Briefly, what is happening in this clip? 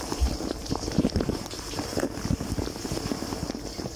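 Dishwasher wash cycle heard from inside the tub: spray-arm jets splashing water over plates and racks, a steady rushing wash broken by irregular small knocks of water striking.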